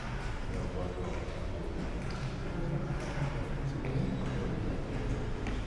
place revisited after 10 years, in order to change an amount of collected coins. Among others, kids come here to change their savings, also homeless people, bottle collectors etc.
(Sony PCM D50, Primo EM 172)